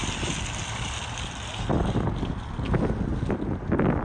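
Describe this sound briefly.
Small wheels of a toy metal shopping cart rolling and rattling steadily over rough asphalt.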